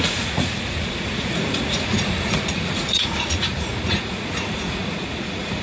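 Automatic car wash heard from inside the car: a steady running noise from the wash equipment, with scattered sharp taps and knocks on the car body. The loudest taps come just after the start and about two and a half seconds in.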